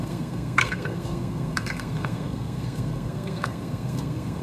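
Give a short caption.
Crisp fried samosas being picked up and set down on a serving plate: scattered light clicks and taps, about seven in all, over a steady low hum.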